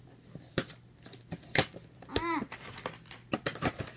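Cardboard-and-plastic toy box being handled and opened: a run of irregular clicks, taps and crinkles. About halfway through comes one short squeak that rises and falls in pitch.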